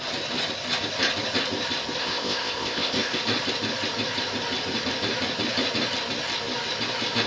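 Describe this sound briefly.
1975 Solberga drill press boring an 18 mm hole in 4140 steel with a resharpened twist drill.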